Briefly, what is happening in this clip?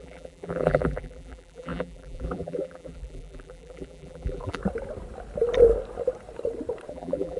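Muffled underwater noise as a spearfisher swims with fins: water gurgling and sloshing in uneven swells, with a few sharp clicks.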